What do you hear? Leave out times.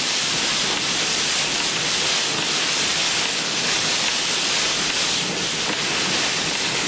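Heavy wind-driven rain pounding steadily on a car, heard from inside the cabin as it drives through a severe thunderstorm's very high winds.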